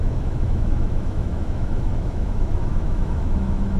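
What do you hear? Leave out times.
City transit bus running at highway speed: a steady low engine drone over tyre and road noise.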